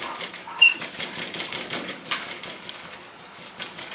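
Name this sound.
puppy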